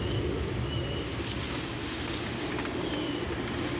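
Outdoor ambience: a steady low rumble like distant traffic, with a few faint short high chirps from birds and a brief rustle around the middle.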